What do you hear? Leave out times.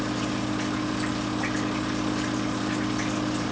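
Large home aquarium's pump running with a steady low hum, with the faint trickle and small pops of air bubbles rising through the water from an air stone.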